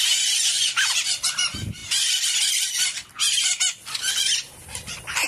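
A flock of white-eyed parakeets screeching together: a loud, dense chorus of harsh high calls with a few short lulls.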